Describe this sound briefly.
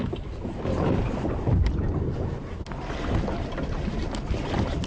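Wind buffeting the microphone over the steady low rumble of a boat on open water, with a few scattered knocks.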